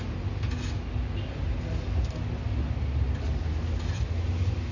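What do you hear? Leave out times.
Steady low mechanical rumble with a constant hum.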